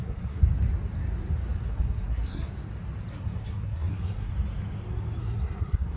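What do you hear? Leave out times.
Wind buffeting the microphone in an uneven low rumble.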